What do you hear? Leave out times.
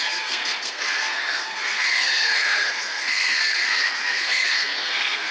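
Several small birds singing and calling together.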